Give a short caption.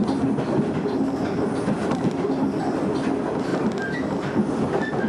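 Running noise heard from inside a KiHa 110 series diesel railcar travelling at speed: the diesel engine's steady drone mixed with the wheels rolling on the rails, at an even level throughout.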